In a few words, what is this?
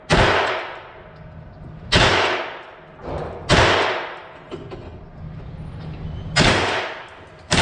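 rifle gunshot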